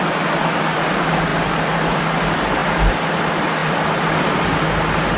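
Insects trilling: one unbroken high note over a steady, even hiss, with a faint soft bump about two and a half seconds in.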